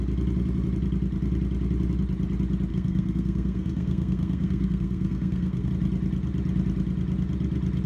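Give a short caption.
2016 Triumph Thruxton R's 1200 cc parallel-twin idling steadily and loudly through a de-catted Meerkat pipe and Cone Engineering shorty silencers.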